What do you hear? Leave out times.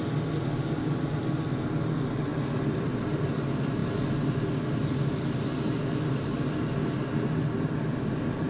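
Beef steak frying in butter in a pan over a gas burner: a steady sizzle over a constant low hum.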